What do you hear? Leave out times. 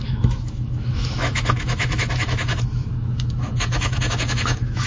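A large coin scratching the coating off a scratch-off lottery ticket in rapid strokes, with a few short pauses, over a steady low hum.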